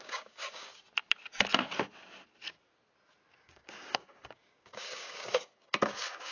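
Cardboard model box being handled and turned over, rubbing and scraping in several bursts, with a few sharp clicks about a second in.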